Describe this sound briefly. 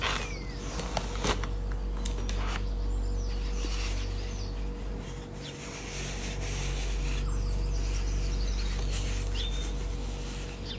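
Birds chirping over a steady low hum of room or outdoor background noise.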